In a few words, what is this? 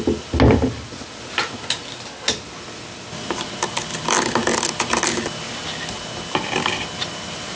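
drill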